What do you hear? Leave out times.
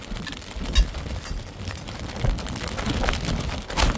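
Strong storm wind gusting against the microphone as a loud, rumbling buffeting.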